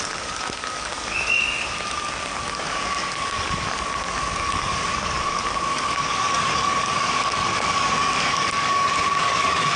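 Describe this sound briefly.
Steady rain falling on the platform and tracks, with scattered sharp drop clicks.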